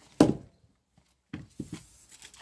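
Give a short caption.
Splitting maul striking a big firewood round on a chopping block.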